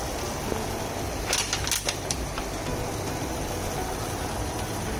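Chicken simmering in sauce in a pan, a steady low hiss, with a few sharp clicks of kitchen tongs against the pan about one and a half seconds in.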